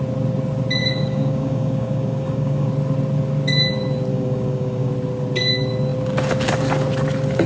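Air fryer's touch control panel beeping three times, short high beeps as its buttons are pressed, over the steady hum of the running fryer. Paper rustling starts near the end.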